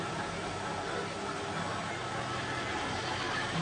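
Steady faint hiss of background noise, with no distinct sound events.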